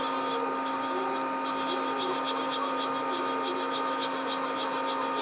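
JMT CNC lathe running with a steady whine of several tones while its X axis is jogged from the handheld pendant. From about two seconds in there is a light, even ticking about five times a second.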